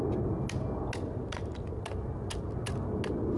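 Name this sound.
knife whittling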